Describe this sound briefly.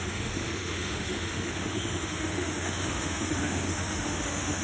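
Steady rushing hiss of falling water.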